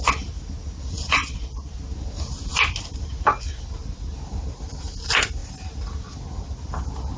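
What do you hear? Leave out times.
Kitchen knife slicing an onion on a wooden cutting board.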